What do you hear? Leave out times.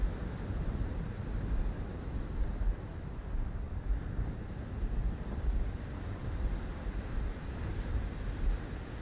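Wind buffeting the microphone over surf breaking on a gravel beach: a steady rushing noise with an uneven low rumble from the gusts.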